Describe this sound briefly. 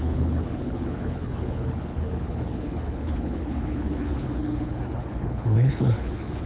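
Steady high-pitched buzzing of cicadas over a low rumble.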